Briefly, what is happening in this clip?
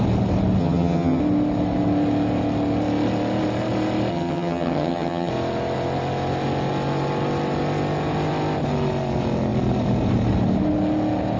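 Small block supermodified's V8 engine racing flat out, heard from inside the open cockpit.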